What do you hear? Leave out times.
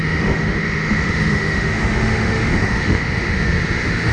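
A 1977 Honda CB125 twin's four-stroke parallel-twin engine running under way, with wind buffeting the microphone.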